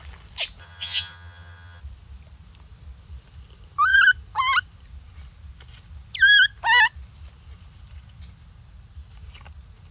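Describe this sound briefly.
Baby monkey crying.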